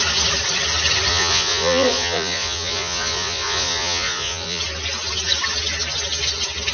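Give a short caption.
Water running steadily from a tap or shower spray, with a low steady hum underneath.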